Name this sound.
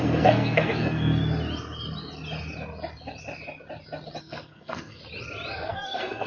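rooster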